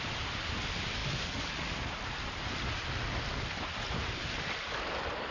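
Wind buffeting the microphone in uneven gusts, over a steady rush of moving river water.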